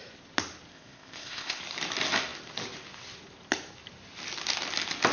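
Pieces of bone-dry clay snapped apart by hand, about three sharp cracks, with soft crinkling between them as the pieces are handled and dropped into a plastic zip-lock bag. The clay is fully dried out and brittle, so it breaks with a crisp snap.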